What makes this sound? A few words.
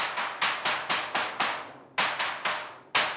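hammer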